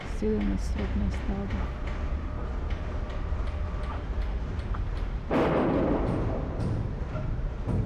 spoken words, construction works, river Spree in dark blue brown with few unhealthy pale gray foam islands floating slowly, along with fallen dry leaves of early autumn ...
Sonopoetic paths Berlin
3 September 2015, 14:54